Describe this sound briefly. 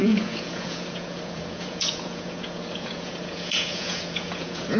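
People eating at close range.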